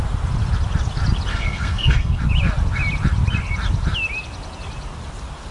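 Ducks quacking in a rapid, even series of about four calls a second for a few seconds, with songbirds chirping. Wind rumbles on the microphone throughout.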